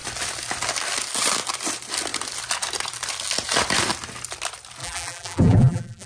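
Bubble wrap crinkling and crumpling as it is pulled off a part by hand, with one dull thump a little over halfway through.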